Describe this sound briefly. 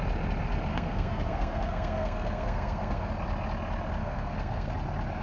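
Diesel engine of a Tata Novus 6x4 concrete mixer truck idling steadily.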